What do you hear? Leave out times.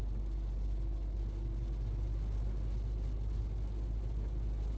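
Truck driving along the road: a steady low rumble of engine and road noise, the empty truck pushed about by strong wind and rain.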